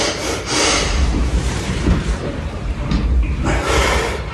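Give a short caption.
A man breathing hard through a set of barbell squats.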